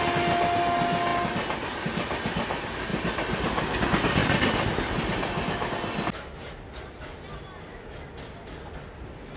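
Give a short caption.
Passing passenger train.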